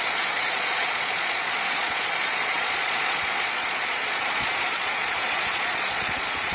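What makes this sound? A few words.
circular saw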